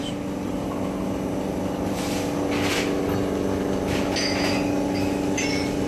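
A steady machine hum at one fixed pitch, with a few faint clinks and short hisses around the middle; it cuts off abruptly at the end.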